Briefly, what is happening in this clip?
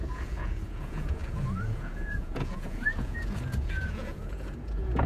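Car driving.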